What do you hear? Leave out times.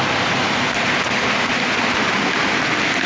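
HO scale model train running along the track, a steady rushing noise broken by scattered sharp clicks from the wheels on the rails.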